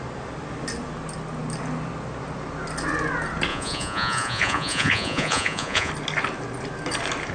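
Wet squelching and sticky clicks of a hand working chicken pieces through a thick yoghurt marinade in a pan, with bangles clinking on the wrist; the mixing grows busier about two and a half seconds in.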